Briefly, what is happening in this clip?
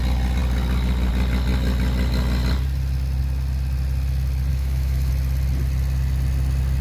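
Dump truck's diesel engine running steadily.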